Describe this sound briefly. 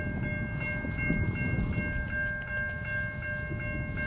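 Railroad crossing's mechanical bell ringing steadily, with wind buffeting the microphone.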